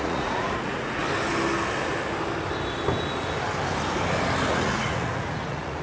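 City street traffic, mostly motorbikes with some cars, passing in a steady wash of engine and tyre noise. A short sharp knock comes about three seconds in.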